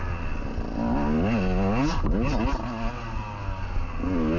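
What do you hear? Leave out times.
KTM 150 two-stroke dirt bike engine being ridden hard, revving up and falling back over and over.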